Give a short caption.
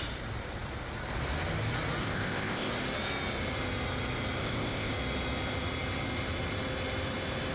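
A 2011 GM/Chevrolet 6.0-litre gasoline V8 running.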